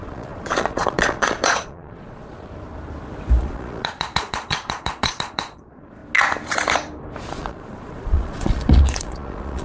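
Small plastic cosmetic powder jar being handled: clicks as the lid comes off, then a quick run of about a dozen even taps as the loose highlighter powder is tapped out, and a sharp clack as the jar is set down. Near the end, soft low thuds of clear slime being pressed against a wooden table.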